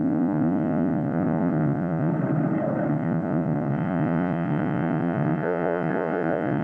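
Patrol car driving on a paved road: steady engine and road noise heard from inside the car, with faint voices coming in during the last couple of seconds.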